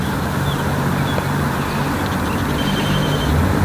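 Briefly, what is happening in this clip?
Road traffic.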